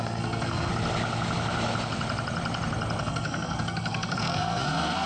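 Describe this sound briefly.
Paramotor engine and propeller running at low throttle.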